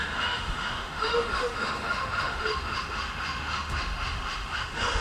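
A flock of gulls calling over one another as they feed on scraps of meat, short calls repeated throughout, with a louder cluster of calls about five seconds in.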